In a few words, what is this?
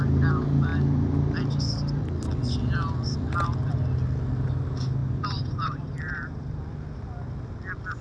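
engine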